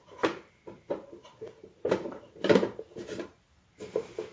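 White styrene plastic silo tubes being handled and pressed together on a plywood bench while being test-fitted: a string of irregular knocks and scrapes of plastic against plastic and wood, the loudest a little past halfway.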